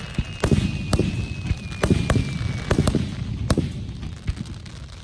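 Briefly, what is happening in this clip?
Aerial fireworks display: shells bursting in quick succession with sharp bangs and low rumbling tails. Overlapping high whistles slide slowly down in pitch between the bursts.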